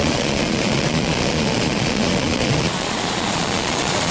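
Steady rushing of a mountain stream's flowing water; the sound changes abruptly and dips slightly about three seconds in.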